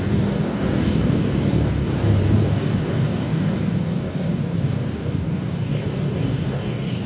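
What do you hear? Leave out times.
Motorcycle running in city traffic, heard from the moving bike with wind buffeting the microphone: a steady low rumble and rushing noise.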